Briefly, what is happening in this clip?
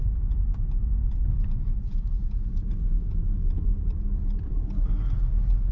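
Inside the cabin of a Mitsubishi ASX II, its 1.3-litre four-cylinder petrol engine runs under a steady low rumble of tyre and road noise.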